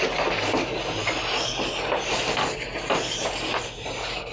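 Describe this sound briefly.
A blending stick rubbing black chalk pastel into paper in repeated back-and-forth strokes: a dry rubbing hiss with small scattered ticks.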